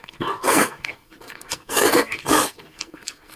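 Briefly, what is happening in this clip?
Close-up eating sounds: wet chewing and crunching with many small clicks.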